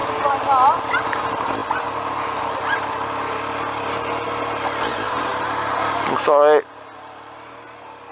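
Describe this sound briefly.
BMW motorcycle engine running at low speed with wind and road noise on the helmet camera, over the chatter of people nearby.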